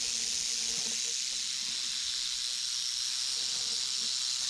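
Timber rattlesnake rattling its tail: a steady, unbroken high buzz with no let-up, the snake's warning.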